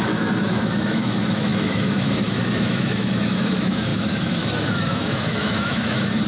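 Ferrari 250 GTO V12 engines running at low revs as the cars creep past close by, a steady low engine note.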